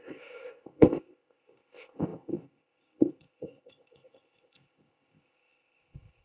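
Small metal tools handled on a workbench: a handful of clicks and knocks as a hex key is picked up and fitted into a red dot optic's mounting screw, the loudest about half a second in. Fainter ticks follow as the screw is turned.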